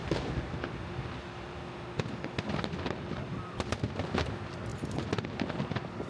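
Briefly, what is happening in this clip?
Starmine fireworks, rapid-fire aerial shells bursting over the sea.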